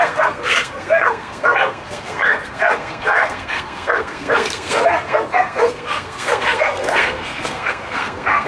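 Dog barking and yipping in quick succession, a couple of calls a second, mixed with whining.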